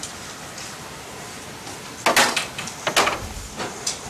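Steady faint hiss, then two short taps a little under a second apart in the second half, with a few softer ticks after them.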